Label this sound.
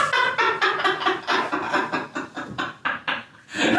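laughter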